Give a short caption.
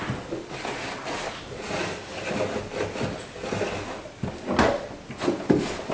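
Microfiber cloth wiping and rubbing across the metal underside of a car hood in irregular strokes.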